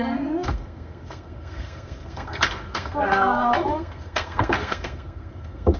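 A woman's short wordless voice sounds, twice: near the start and again about two and a half seconds in. Between them come sharp clicks and rustles of purses being handled in a cardboard box.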